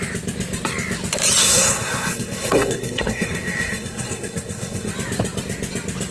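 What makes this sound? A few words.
engine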